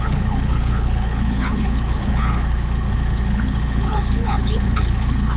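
Small boat's outboard motor running steadily, an even low drone, as the boat moves through calm water.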